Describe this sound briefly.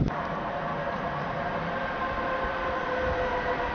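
A Bombardier Electrostar electric multiple unit approaching, its traction motors whining in several steady tones that grow louder and fall slowly in pitch as the train slows.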